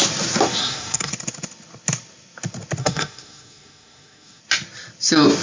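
Computer keyboard keystrokes as a word is deleted and a short word typed in its place: irregular clicks, a quiet pause, then a few more taps.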